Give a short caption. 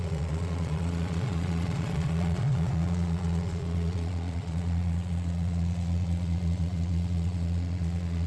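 Buick Grand National's turbocharged V6 running as the car drives, loud with a broad rush of noise over the steady engine note.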